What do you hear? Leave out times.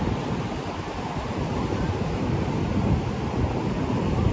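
Steady wash of ocean surf breaking and running up a sandy beach.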